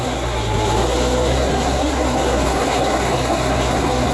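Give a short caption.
Caterpillar D6C crawler dozer's diesel engine running steadily while the machine is driven and turned.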